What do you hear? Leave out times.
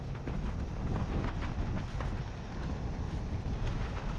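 Strong wind buffeting the tent and the microphone.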